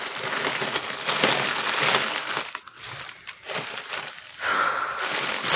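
Clear plastic wrapping crinkling as it is unrolled and pulled open around a bundle of small bags of diamond painting drills. It comes in bursts with short pauses.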